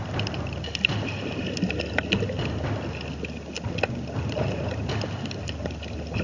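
Underwater sound heard through an action camera's waterproof housing: a muffled low rumble of moving water with many scattered sharp clicks and crackles.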